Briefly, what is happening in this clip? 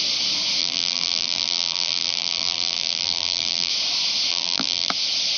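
Steady chorus of cicadas, a dense high hiss.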